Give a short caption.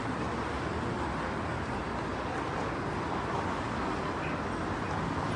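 Steady city street ambience: a continuous wash of road traffic noise.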